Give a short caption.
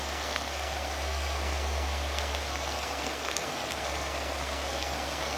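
Steady rushing outdoor noise of the tide washing in over the mud flats, with a low rumble underneath.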